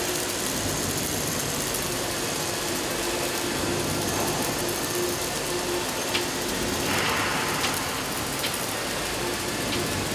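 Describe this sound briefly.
Welding arc of a wall-climbing welding robot laying a seam on a steel tank wall.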